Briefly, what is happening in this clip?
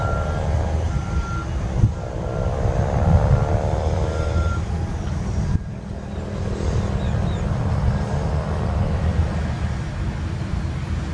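Airliner engines running at the airport.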